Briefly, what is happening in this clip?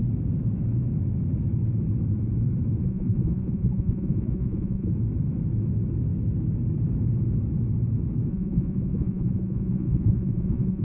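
Steady low rumble of engine and airflow noise inside an airliner's passenger cabin as it descends to land.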